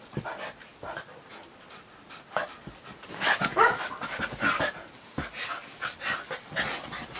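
Pet dogs panting and moving about on a bed, with soft rustling and a few short whines about three and a half to four and a half seconds in.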